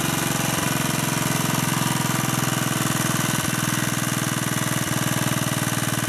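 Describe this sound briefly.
1957 Staub PP3B walking tractor's engine running steadily while driving its rotovator through garden soil, with a rapid even firing beat.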